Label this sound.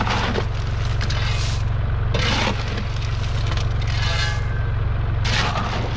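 shovel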